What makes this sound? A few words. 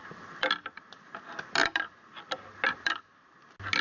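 deer antlers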